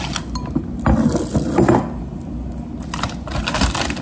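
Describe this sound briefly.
Kitchen food-prep handling: a knife and dishes clinking and knocking on a stone counter, a few sharper knocks scattered through, with the rustle of a plastic grocery bag between them.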